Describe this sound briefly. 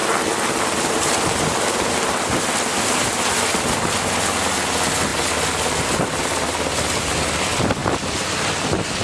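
Navy MH-60 Seahawk helicopter hovering, its rotor and turbine engines running steadily.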